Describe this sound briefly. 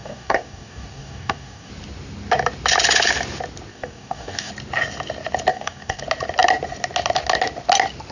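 Close-up handling sounds of slime-making.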